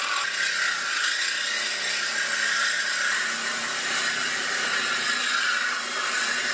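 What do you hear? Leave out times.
Reciprocating saw with a metal-cutting blade cutting steadily through a steel exhaust pipe.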